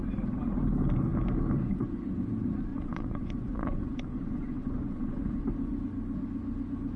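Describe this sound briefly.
Off-road 4x4 engine running steadily at low revs.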